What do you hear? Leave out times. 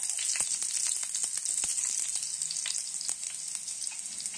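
Cumin seeds and chopped green chillies sizzling and crackling in hot oil, the tempering (tadka) for dal.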